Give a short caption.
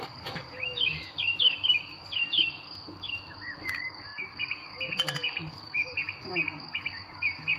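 Birds chirping over a steady, high-pitched insect-like tone, with a few sharp knocks from kitchen work.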